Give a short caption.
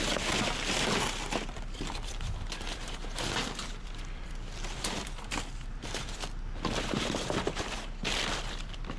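Rummaging through a dumpster full of cables and packaging: plastic bags and wrap rustling and crinkling, with cables and foam pieces knocking about, in irregular bursts and sharp clicks.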